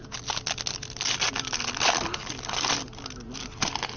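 Foil wrapper of a 2008 Donruss Gridiron Gear football card pack crinkling and tearing as it is ripped open, with a sharp loudest crackle about two seconds in.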